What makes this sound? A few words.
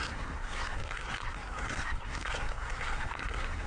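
footsteps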